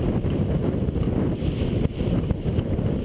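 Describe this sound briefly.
Strong wind buffeting the microphone on a heeled racing sailboat, a steady low rumble, with water rushing and splashing along the hull under it.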